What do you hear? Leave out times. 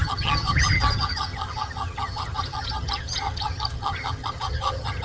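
Birds calling at a river: a long run of rapid, evenly repeated honking calls, with smaller birds chirping higher up over them.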